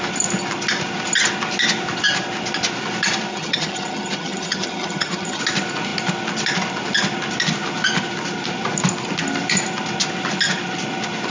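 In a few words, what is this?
dog claws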